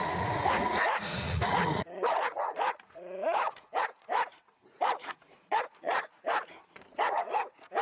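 A dog growling and snarling in one continuous rasp; then, after a sudden cut about two seconds in, a dog barking in a rapid string of short, sharp barks, two or three a second.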